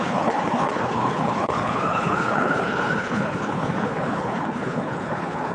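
Ambulance siren wailing: a held tone that climbs slowly in pitch around the middle and then fades, over steady city traffic noise. There is a single short click near the end.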